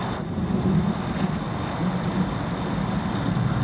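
Steady low rumble of outdoor background noise, like distant traffic, with a faint steady high tone above it.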